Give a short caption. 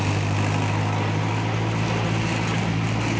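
1958 Cockshutt 540's four-cylinder flathead engine running at a steady pitch, heard up close from the driver's seat near its exhaust stack.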